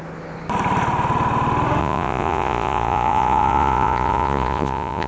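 A boat's outboard motor running: it comes in suddenly about half a second in, rises in pitch and loudness with a whine over a fast low pulsing, then eases off and dies down near the end.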